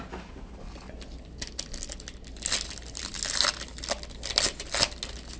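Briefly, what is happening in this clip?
Trading-card pack wrappers crinkling as the packs are handled and torn open, with small clicks and rustles from the cardboard box.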